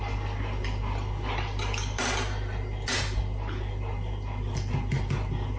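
Metal forks clinking against a ceramic dish while eating noodles: two sharp clinks about a second apart near the middle, then a few lighter taps near the end.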